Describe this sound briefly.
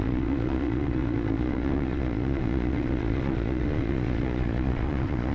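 Yamaha TW200's air-cooled single-cylinder four-stroke engine running steadily while the bike is ridden on the road.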